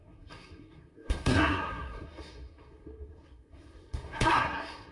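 Boxing gloves punching a hanging heavy bag: two hard hits about three seconds apart, with lighter shuffling and softer sounds between them.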